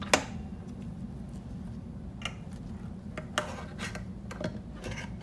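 Handling a metal can of Hysol 9460 epoxy hardener and working at its lid: one sharp click early, then a scatter of lighter clicks and scraping, over a faint steady hum.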